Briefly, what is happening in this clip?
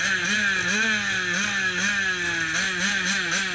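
Motocross bike engine heard close up, revving up and down over and over as the throttle is opened and closed while the bike is ridden slowly.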